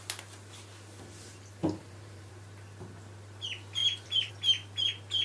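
Ducklings peeping: a quick run of about six short, high peeps, each dropping in pitch, starting about three and a half seconds in. A single soft knock comes a little over one and a half seconds in.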